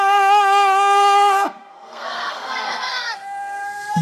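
A man's voice holding one long, loud sung note breaks off just under two seconds in; then many voices of an audience call out together for about one and a half seconds in response.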